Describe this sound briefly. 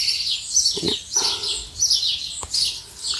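Small songbirds chirping.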